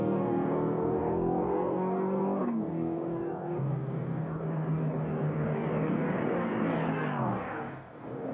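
Mercedes-Benz CLK-LM race car's V8 engine at full throttle, pitch climbing as it pulls through the gears with an upshift about two seconds in. Near the end the car passes close by, its engine note falling in pitch.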